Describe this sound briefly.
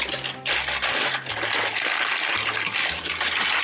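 Christmas wrapping paper crinkling and tearing as a gift is unwrapped by hand, in rapid irregular crackles.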